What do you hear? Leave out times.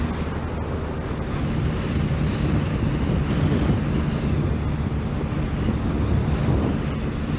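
Motorcycle engine running at road speed, with heavy wind rush on the microphone.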